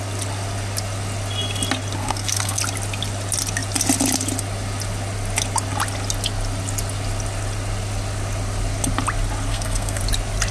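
Water sloshing and trickling in a tub as a hand stirs it, with sharper splashes clustered around one and a half to four and a half seconds in, over a steady low hum; the sound cuts off abruptly near the end.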